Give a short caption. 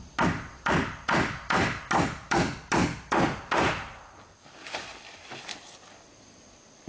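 Hammer nailing down wooden floor planks.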